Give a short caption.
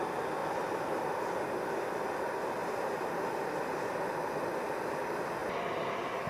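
Two handheld propane torches burning with a steady rushing hiss, their flames playing on the tang of a hardened steel knife blade to draw out its hardness.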